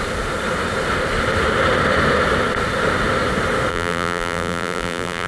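Steady rush of wind on the microphone and water hissing past a kiteboard skimming over choppy sea, with a single sharp click about two and a half seconds in.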